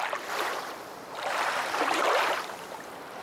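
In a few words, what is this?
water waves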